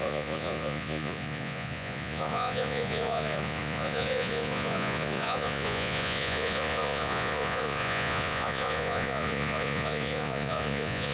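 A man speaking in Telugu, with a steady low rumble of street traffic behind.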